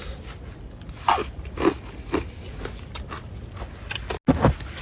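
A person biting into and chewing a crunchy snack: a few faint crunches about half a second apart, then weaker chewing.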